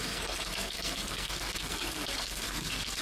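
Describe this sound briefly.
Thin waterfall trickling down a mossy stone wall and splashing onto the rocks below, a steady pattering splash.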